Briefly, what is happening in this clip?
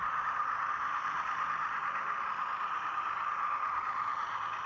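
HO scale 600 class model locomotive running along the track, its wheels and motor making a steady whirring rattle close to the onboard camera.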